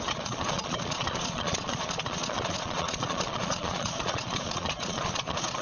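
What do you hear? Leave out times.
Vintage Japanese single-cylinder, hopper-cooled kerosene stationary engines with open flywheels running together, giving a steady, dense run of rapid exhaust beats.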